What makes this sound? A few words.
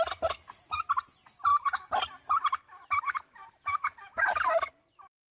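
turkey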